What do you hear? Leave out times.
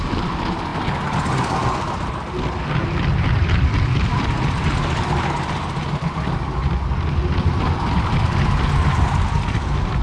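Electric train motors of motorized brick-built model trains whirring, with wheels rattling and clicking steadily over plastic toy track.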